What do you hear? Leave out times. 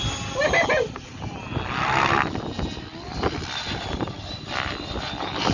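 Radio-controlled 3D aerobatic helicopter flying a freestyle routine: its rotor and motor whine keeps sweeping up and down in pitch as it flips and tumbles.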